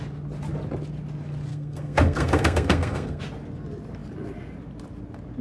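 A plastic weigh-in basket holding bass knocking and rattling, a quick run of sharp knocks under a second long about two seconds in, over a steady low hum.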